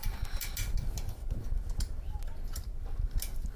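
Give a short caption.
Hands handling parts on a steel dirt-bike frame, making scattered small clicks, taps and rubbing as a plastic spacer and a throttle controller are fitted.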